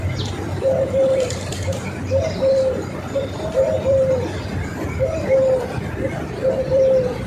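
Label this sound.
pigeon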